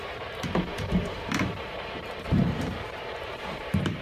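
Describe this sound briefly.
Scattered clicks and light knocks of a small metal laundry chute door being fiddled with as someone tries to open it; it stays shut.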